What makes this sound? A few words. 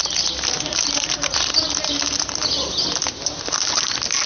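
plastic bag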